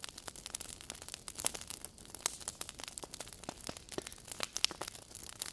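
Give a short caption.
Burning logs crackling in a fireplace: an irregular scatter of sharp snaps and pops over a faint hiss.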